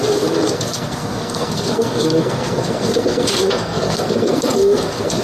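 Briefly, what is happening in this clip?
Feather-footed fancy pigeons cooing: a run of low, wavering coos repeating through.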